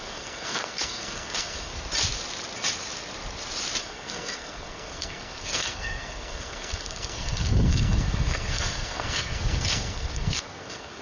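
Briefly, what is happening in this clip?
Digging nampi tubers out of the soil by hand and with a makeshift tool: irregular sharp knocks and scrapes, with rustling of the vine's leaves and stems.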